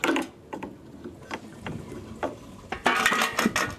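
Handling noise of a mower pull cord being unhooked from its plastic guide on the handle: scattered clicks and knocks, then a longer rattling scrape about three seconds in.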